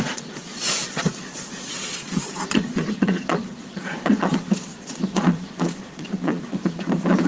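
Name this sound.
shop towel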